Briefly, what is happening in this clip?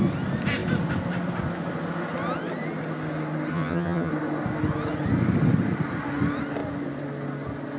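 A motor engine running steadily with a low hum.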